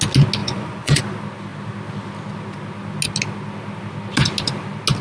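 Computer keyboard keystrokes: typing in short bursts of a few keys, with pauses of up to about two seconds between them.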